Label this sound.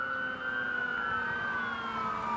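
siren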